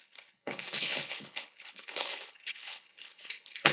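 Crumpled paper dollar bills crinkling and rustling as a capuchin monkey handles them, with one sharper crackle near the end.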